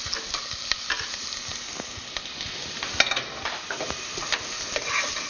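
Chopped onion and green pepper sizzling in bacon grease in a frying pan while being stirred, with frequent sharp clicks and scrapes of the utensil against the pan.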